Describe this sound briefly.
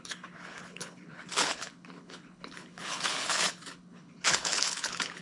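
Sandwich paper wrappers crinkling in several short spells as the hoagies are handled, with chewing between.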